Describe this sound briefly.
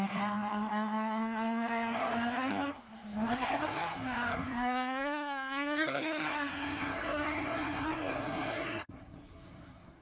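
BMW E21 sports sedan race car engine at full throttle, growing louder and rising in pitch as it approaches.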